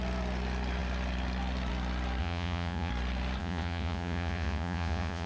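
Sonalika DI-35 tractor's diesel engine running hard and steady under heavy load as it drags a disc harrow through dry soil, its exhaust pouring black smoke.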